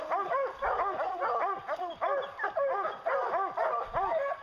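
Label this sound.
hound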